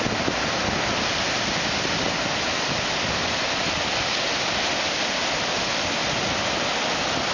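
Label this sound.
surf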